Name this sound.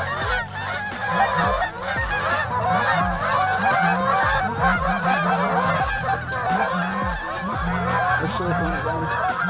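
goose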